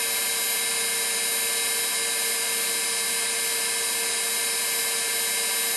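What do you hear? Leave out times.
Boeing 737 vertical gyroscope (model 314) with its rotor spinning at full, stabilised speed: a steady whine made of several fixed tones, unchanging throughout.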